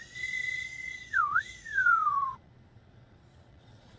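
A person whistling one long clear note, about two and a half seconds long. It rises and holds high, dips sharply once and comes back up, then glides steadily down before stopping.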